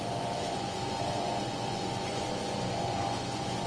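MakerBot Thing-O-Matic 3D printer running mid-print: a steady whir from its cooling fans, with a stepper-motor whine in a few pitches that starts, stops and shifts every second or so as the print head moves.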